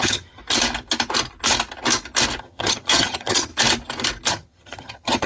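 Sharp plastic clicks and clatter from a Mack Hauler toy playset and a die-cast Lightning McQueen as they are handled and set in place. The clicks come in an irregular run, two or three a second, with a brief pause about four and a half seconds in.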